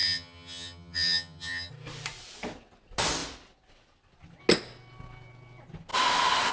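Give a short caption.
Tormach PCNC 1100 CNC mill.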